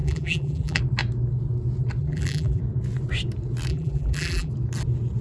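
Hand ratchet with an Allen bit clicking and rasping in short, irregular bursts while backing out the primary inspection cover screws, over a steady low hum.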